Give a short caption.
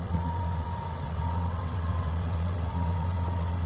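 Steady low drone of diesel farm engines: a combine harvester cutting rice paddy, with tractors working in the same field.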